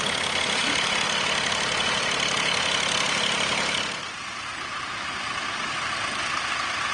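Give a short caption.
Vintage tractor engines running steadily while pulling ploughs.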